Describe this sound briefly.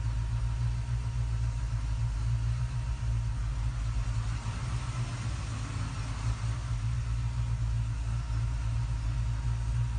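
A 347 stroker small-block Ford Windsor V8 with FAST EZ-EFI fuel injection idling steadily.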